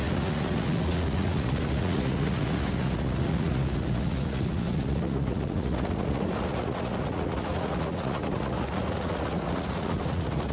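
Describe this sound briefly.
Hydrofoil boat's engine running with a steady low drone, under the rush of the wake water and wind buffeting the microphone.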